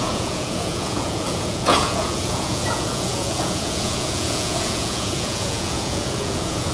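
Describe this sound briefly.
Bean sprouts sizzling on a teppanyaki steel griddle as they are stir-fried with metal spatulas: a steady hiss.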